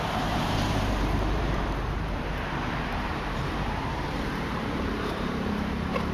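Road traffic with a bus engine running close by: a steady low drone over tyre and street noise, loudest about a second in.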